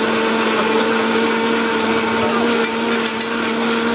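Electric blender running steadily at speed, its motor giving a steady whine as it blends watermelon chunks into juice.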